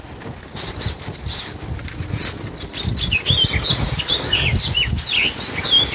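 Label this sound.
bird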